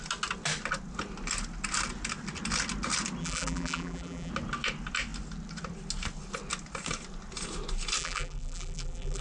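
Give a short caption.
Many quick, irregular light clicks and rattles of a 2.5 mm hex driver working small screws out of the plastic cover on a Xiaomi M365 Pro scooter's front fork, the metal bit ticking in the screw heads as they turn.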